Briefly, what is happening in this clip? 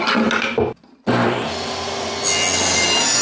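Power saw cutting wood in three long passes, with short knocks of boards being handled between them.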